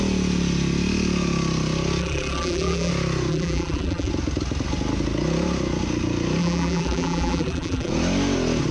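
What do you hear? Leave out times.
A Yamaha enduro dirt bike's engine runs continuously as it is ridden slowly over rocky trail. Its pitch rises and falls as the throttle is worked.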